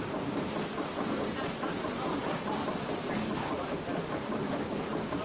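Water-powered mill machinery running: a large horizontal wheel spinning on a vertical shaft amid the turning gearing, with a steady, dense clatter of knocks and rattles.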